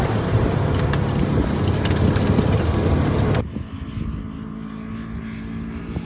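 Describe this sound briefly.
Off-road side-by-side engine running as it drives over dirt and gravel, with wind on the microphone, in several cut-together stretches.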